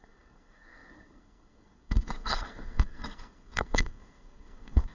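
Close handling noise: faint for about two seconds, then a run of sharp knocks and scuffs as a freshly landed sea bass and lure are handled on wet rock.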